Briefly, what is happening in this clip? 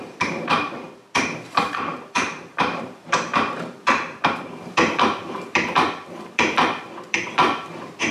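Hammer tapping on sheet steel, shaping a repair patch for a rotted exhaust silencer.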